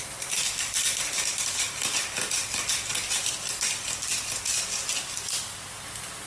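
Hand-twisted black pepper grinder crunching peppercorns in a rapid run of dry clicks, stopping about five and a half seconds in.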